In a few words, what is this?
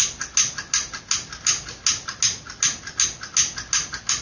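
toy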